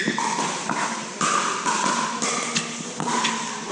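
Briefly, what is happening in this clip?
Pickleball rally: paddles striking a hard plastic pickleball, a string of sharp, irregularly spaced pocks, each with a short hollow ring, echoing in a large hall.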